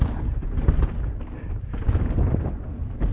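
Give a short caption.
Mountain bike descending a dirt forest trail, heard from a camera riding along: a continuous low rumbling rush of wind and tyre noise, broken by constant irregular knocks and rattles as the bike hits bumps.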